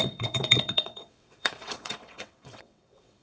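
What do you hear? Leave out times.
A wooden spoon clinking and scraping against a small glass jar as thick rice koji paste is pushed in from a bag.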